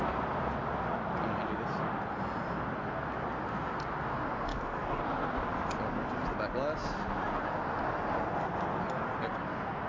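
Steady wash of nearby road traffic noise, with a few light clicks of camera bodies and lenses being handled.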